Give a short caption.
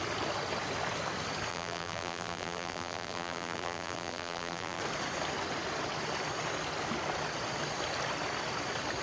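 Stream water rushing steadily over rocks below a culvert.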